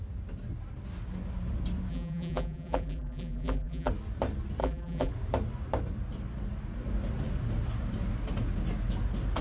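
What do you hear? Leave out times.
Cleaver chopping roast meat.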